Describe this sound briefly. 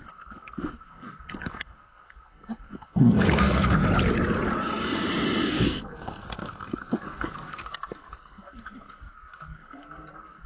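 A scuba diver's exhaled breath bubbling out of the regulator.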